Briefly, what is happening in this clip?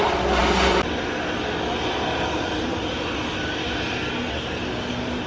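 Lockheed C-130 Hercules landing.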